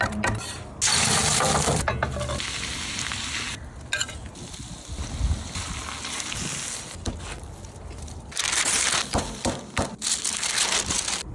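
A knife tapping sharply a few times on a wooden cutting board as herbs are chopped, then sliced onions sizzling in a hot cast-iron skillet: a sudden loud sizzle about half a second in, a softer steady hiss through the middle, and another loud stretch near the end with a wooden spatula knocking and scraping as the onions are stirred.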